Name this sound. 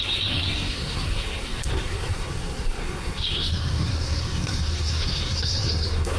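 songbird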